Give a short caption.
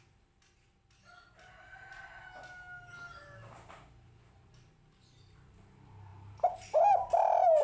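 Spotted dove (tekukur) cooing.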